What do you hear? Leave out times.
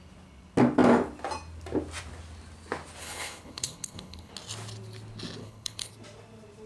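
Small steel tool parts being handled and set down on a wooden workbench.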